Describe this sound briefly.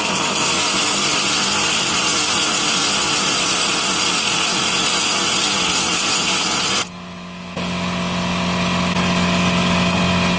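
Pneumatic air tool working on a semi truck lift axle's steering knuckle during a king pin replacement. It runs in several stretches broken by two short drops in level, and the last stretch is a steady hum with scattered light clicks.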